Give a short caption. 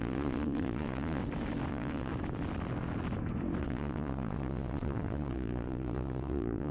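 Dirt bike engine running under throttle at riding speed, its pitch wavering a little as the rider eases on and off the gas.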